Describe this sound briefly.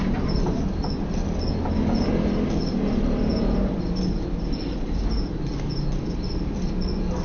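Small hand carving blade paring and scraping a block of wood in short, quiet cuts.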